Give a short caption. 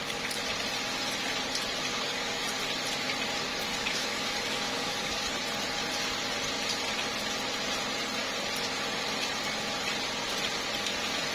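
Slow, steady rain falling on tree leaves.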